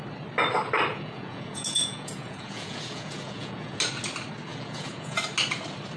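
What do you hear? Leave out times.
Metal spoon, chopsticks and fork clinking and scraping against a glass bowl and a ceramic bowl while salad dressing is spooned out and the salad is tossed: about a dozen scattered clinks at irregular intervals over a steady low hum.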